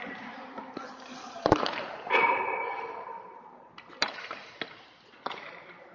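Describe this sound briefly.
Hockey pucks and sticks knocking against a goalie's pads, the ice and the boards during a drill.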